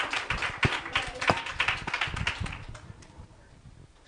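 A congregation clapping: a patter of hand claps that dies away over about three seconds.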